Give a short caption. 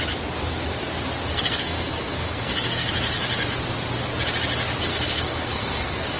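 Steady rushing of wind through forest trees, with songbirds chirping over it.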